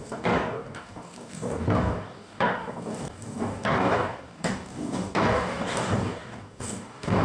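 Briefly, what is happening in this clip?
Old rubber spline cord being tugged out of the groove of an insect-screen frame.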